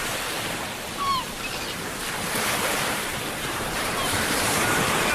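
Ocean surf washing in and out, swelling and easing, with short high chirps now and then.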